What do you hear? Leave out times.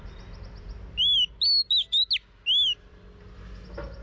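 Female Oriental magpie-robin singing.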